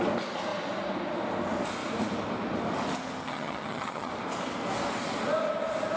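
Ice hockey play on a rink: skate blades scraping and carving the ice in a steady rush, with a few sharp stick-and-puck clicks.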